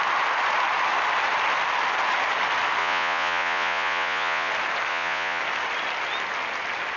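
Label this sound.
applause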